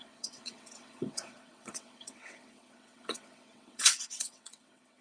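Small plastic toy stamp pressed and tapped repeatedly onto a sheet of lined paper on a tabletop: a scatter of light taps and paper rustles, the clearest about four seconds in.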